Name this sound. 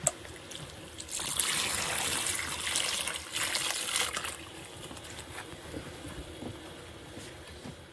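water pouring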